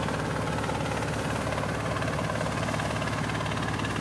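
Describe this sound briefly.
Engine of a truck-mounted borewell drilling rig running steadily at constant speed, a loud even hum with a rushing noise over it.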